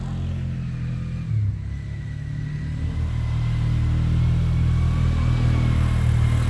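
Quad ATV engine running with a steady low rumble that grows louder partway through, with a faint steady high whine over it.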